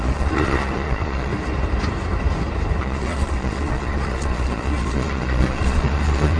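E233-series electric train running, heard inside the driver's cab: a steady low rumble of the train on the rails.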